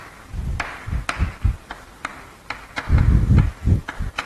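Chalk writing on a chalkboard: sharp taps about twice a second as the chalk strikes the board, with faint scratching between them and soft low thuds, the loudest about three seconds in.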